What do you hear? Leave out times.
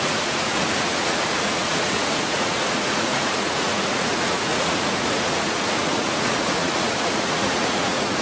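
Waterfall and its white-water cascade rushing loudly and steadily, a dense, unbroken hiss of falling water.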